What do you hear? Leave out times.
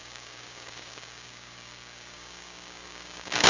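Analog FPV video receiver's audio channel.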